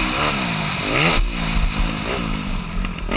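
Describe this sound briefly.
Yamaha motocross dirt bike engine revving hard and easing off over and over as the rider works the throttle and gears, the pitch climbing and dropping repeatedly with a few short throttle-off dips. Heard from a helmet-mounted camera with steady wind rush over the microphone.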